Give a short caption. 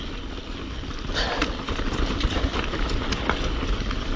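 Mountain bike riding fast down a rough dirt and rock singletrack: tyres rolling over gravel and stones and the bike rattling, with wind buffeting the microphone. A few louder knocks and scrapes stand out along the way.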